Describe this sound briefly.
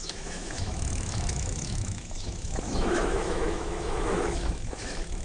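Mountain bike riding down a dirt trail: knobby tyres rolling over packed sand and dirt, with steady wind buffeting the microphone.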